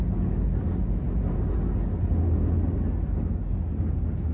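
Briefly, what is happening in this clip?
Airliner cabin noise heard from inside the cabin during the descent: a steady low engine drone under rushing air.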